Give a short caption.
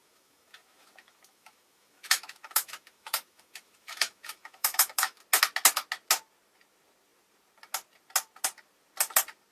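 Pattern-selection dial of a compact electric sewing machine clicking through its detents as it is turned by hand, in irregular runs of sharp clicks.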